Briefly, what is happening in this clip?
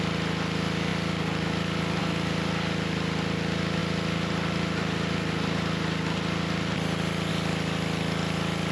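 Pressure washer running steadily, its motor and pump humming under the hiss of the water jet as it blasts the truck's wheel wells and suspension clean.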